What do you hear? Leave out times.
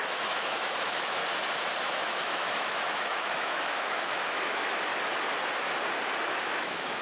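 Fast, muddy mountain river rushing over boulders.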